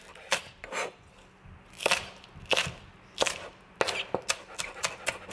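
Chef's knife slicing green onions on a cutting board: a series of sharp chops against the board, unevenly spaced, coming faster in the second half.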